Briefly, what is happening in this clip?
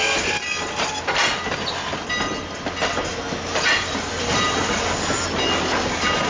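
Steam locomotive whistle blowing long, steady chords.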